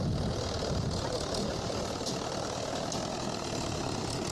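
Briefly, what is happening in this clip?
Mahindra tractor's diesel engine running steadily at low speed.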